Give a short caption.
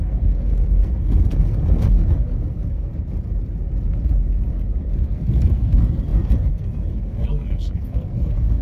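Steady low rumble inside a moving car's cabin: engine and tyres rolling over a snow-covered street.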